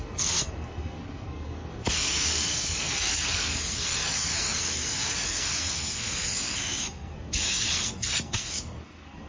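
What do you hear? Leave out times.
Compressed-air paint spray gun spraying in long hissing passes that start and stop several times, with short breaks between triggers, over a steady low rumble.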